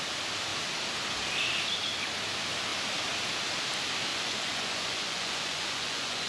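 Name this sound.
outdoor ambience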